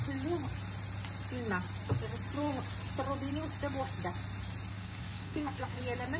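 Sliced mushrooms sizzling with a steady hiss in an oiled frying pan as they are stirred with a wooden spoon, with a voice talking over it.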